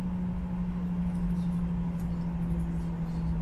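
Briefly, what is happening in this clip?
Cabin noise inside a Boeing 737-800 airliner during taxi.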